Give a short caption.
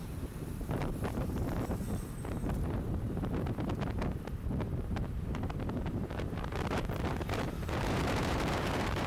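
Wind buffeting the microphone while riding a motor scooter at speed, over the scooter's engine and road noise.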